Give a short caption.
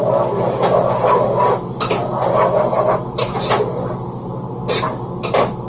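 A spoon stirring and scraping diced tomatoes in a pot on the stove.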